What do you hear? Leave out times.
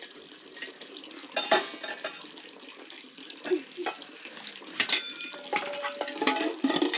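Steel ladle and metal cooking pots clattering: scattered knocks and scrapes of cookware being handled and set down.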